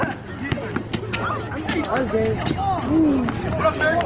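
Several voices of players and onlookers shouting and calling out over an outdoor basketball game, with short sharp knocks, among them the ball bouncing on the concrete court.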